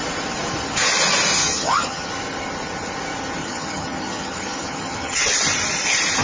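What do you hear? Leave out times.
Double-station HDPE bottle blow molding machine cycling: sharp bursts of compressed-air hiss from its pneumatic valves and cylinders.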